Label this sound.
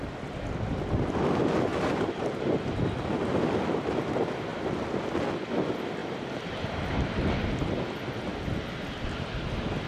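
jet airliner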